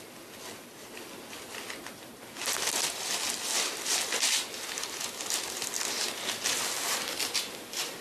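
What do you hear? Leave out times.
Plastic bin liner crinkling and rustling as a puppy paws and noses into the wastebasket after a hand brush.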